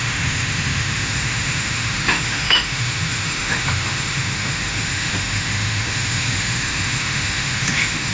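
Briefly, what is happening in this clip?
Shredded cabbage, carrot and capsicum sizzling steadily as they stir-fry in a pan, with a spatula stirring through them and knocking sharply against the pan a few times.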